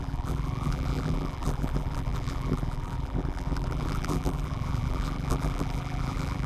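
Yamaha R15's single-cylinder engine running as the motorcycle is ridden over a rough, rocky track, a steady low rumble with scattered knocks from the bumpy ground.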